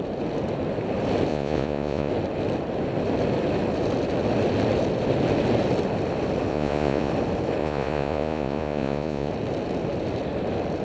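Steady wind noise on the microphone over the rumble of mountain bike tyres rolling on a dirt trail, a little louder from about a second in.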